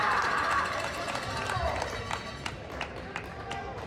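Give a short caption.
Indoor volleyball rally in a reverberant gymnasium: the ball is struck repeatedly with echoing knocks, and players call out over background chatter.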